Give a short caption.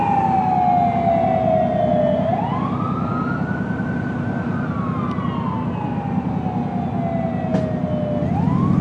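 Fire engine and rescue ambulance sirens wailing.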